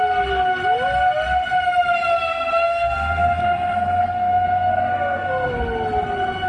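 Fire engine sirens sounding together: one holds a steady high tone while another slides slowly down in pitch and snaps quickly back up, twice.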